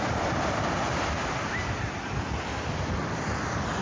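Small surf waves breaking and washing up a sandy beach, with wind buffeting the microphone.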